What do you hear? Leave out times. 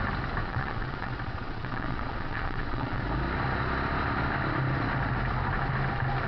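A vehicle driving along a rough gravel track.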